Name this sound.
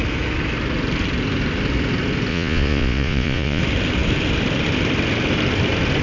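lawn mower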